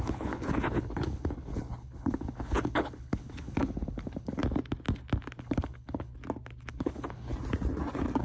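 Empty leather handbag handled and tapped by hand, giving an irregular run of sharp taps and knocks on the leather with some rustling between them.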